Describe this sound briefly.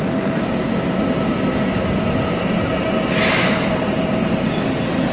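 ICE T electric tilting multiple unit pulling into the station and slowing to a stop, its running noise growing louder as it comes closer.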